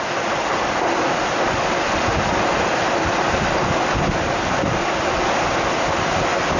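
Heavy rain falling as a steady rush, with gusty wind buffeting the microphone.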